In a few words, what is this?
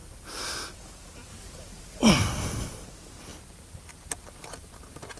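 breathing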